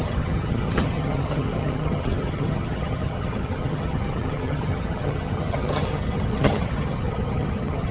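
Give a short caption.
Scania N270UD double-decker bus's nine-litre five-cylinder diesel running steadily under way, heard from inside on the upper deck as a low drone. Short knocks and rattles come through a few times.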